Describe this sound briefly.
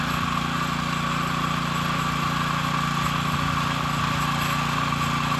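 Walk-behind tractor (motoblock) engine running steadily under load as it ploughs a potato bed. It grows gradually louder as the machine comes closer.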